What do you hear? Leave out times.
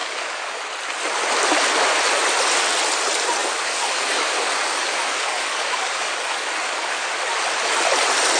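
Running water.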